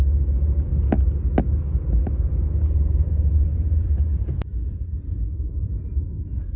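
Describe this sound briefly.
Low, steady road and wind rumble inside a moving car.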